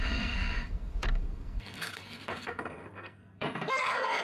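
Wind and water noise for the first couple of seconds, then coins clinking and rattling in a metal jar as a pet cockatoo digs them out, with a loud burst of clinking near the end.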